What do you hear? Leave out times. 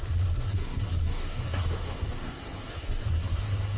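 Small hobby servos of a 3D-printed robot arm buzzing low while holding and shifting position as the arm is lined up.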